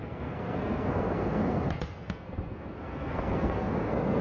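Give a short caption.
Aerial firework shells bursting in a fast sequence.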